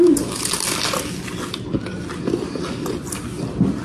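Biting into a crisp-toasted sandwich with fried breadcrumb-coated chicken close to the microphone: a crunchy bite over about the first second, then quieter chewing.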